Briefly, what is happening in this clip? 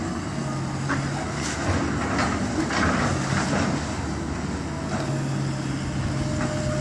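Komatsu hydraulic excavator's diesel engine running, its note rising and falling with load, as the machine tears into a wooden building.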